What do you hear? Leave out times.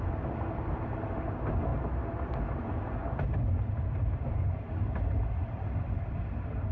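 Diesel railcar running along the track, with a steady engine note under the wheel and rail noise and irregular clicks from the rails.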